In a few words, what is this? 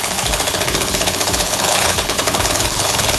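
power tool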